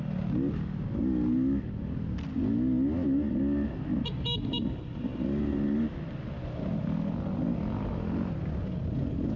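Dirt bike engine revving up and down over and over as the rider opens and closes the throttle. A few short high chirps come about halfway through.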